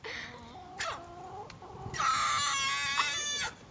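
Hen giving a few short calls with a sharp burst about a second in, then a loud, drawn-out squawk of about a second and a half.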